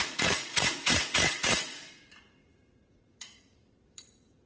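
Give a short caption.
Ratchet wrench tightening the exhaust bracket bolts.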